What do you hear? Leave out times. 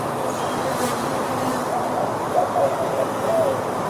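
Honeybees flying around a hive entrance: a steady hum, with individual bees buzzing close by again and again, their pitch wavering as they pass.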